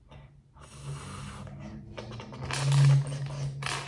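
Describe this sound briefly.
Loose plastic LEGO bricks clattering and clicking as a hand rummages through a pile of them.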